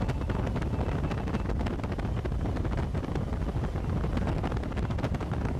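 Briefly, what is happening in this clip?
Wind buffeting the microphone: a steady rushing noise with a deep rumble underneath, from a vehicle driving along.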